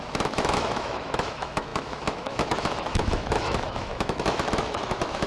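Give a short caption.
Fireworks going off: a dense, rapid crackling and popping throughout.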